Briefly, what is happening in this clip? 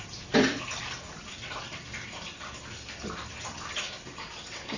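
Water running from a tap and splashing as someone washes at a sink.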